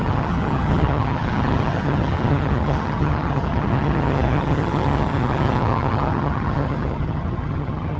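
Road traffic on a busy street: cars passing with a steady low rumble of engines and tyres, swelling slightly in the middle and easing a little near the end.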